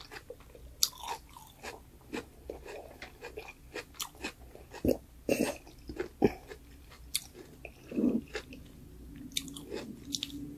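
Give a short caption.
Close-miked mouth chewing the last mouthful of jajangmyeon noodles: quiet, irregular wet clicks and smacks of the lips and tongue.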